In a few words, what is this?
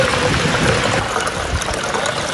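pouring water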